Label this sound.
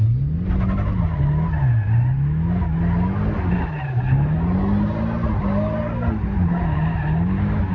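car engine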